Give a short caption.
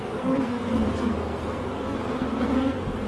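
Many honey bees buzzing in flight around an opened hive: a dense, steady hum.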